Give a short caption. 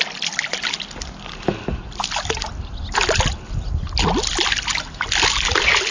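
Hooked trout splashing and thrashing at the water surface, a run of irregular splashes.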